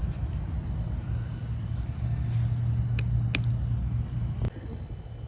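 Insects chirring faintly and steadily, under a low hum that grows louder in the middle and cuts off suddenly a little before the end. Two sharp clicks come close together midway.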